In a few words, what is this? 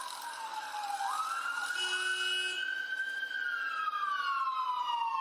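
police siren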